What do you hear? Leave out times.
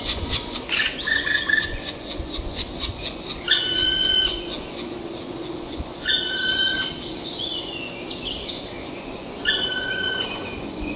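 Black woodpeckers.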